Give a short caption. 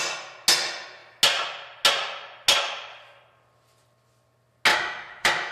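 Hammer blows on a Model A Ford front axle held under load in a hydraulic press, each blow ringing metallically, struck to shock a stuck part loose.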